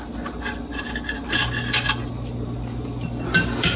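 Two metal spoons scraping against each other as dumpling dough is pushed off one spoon with the other, with a few light clicks. A low steady hum comes in partway through.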